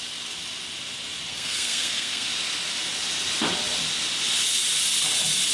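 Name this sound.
steam locomotive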